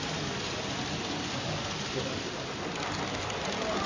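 A model electric train running along the layout's track, a steady light rattling whir, with faint voices of people in the background.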